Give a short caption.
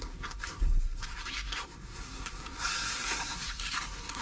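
Fabric rustling and household items handled during dressing and washing up, with scattered knocks and thumps.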